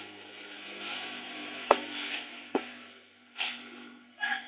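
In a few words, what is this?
rooster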